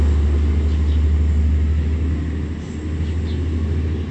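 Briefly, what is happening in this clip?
Autocar WXLL garbage truck with an Amrep Octo automated side-loader body driving off.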